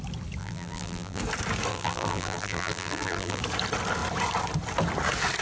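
A gill net being hauled in over the side of a small wooden outrigger boat: water splashing and sloshing, with scattered knocks and rustles against the hull over a steady low rumble.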